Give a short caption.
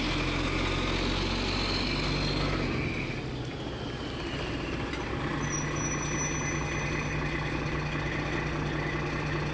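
Fire engine's diesel engine idling steadily.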